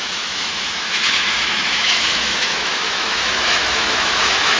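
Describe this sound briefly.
Rain falling steadily.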